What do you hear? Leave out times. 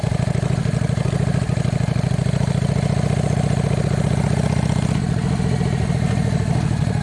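An engine running steadily with a low, even hum.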